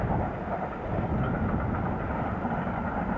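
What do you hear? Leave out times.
Two steam locomotives double-heading a passenger train, working hard at a distance, under a heavy low rumble of strong wind buffeting the microphone.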